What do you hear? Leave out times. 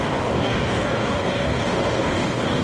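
Madvac sidewalk litter vacuum running.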